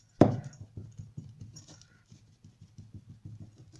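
A sponge dabbing paint onto a ceramic vase in quick, soft, irregular pats, after one sharp knock about half a second in.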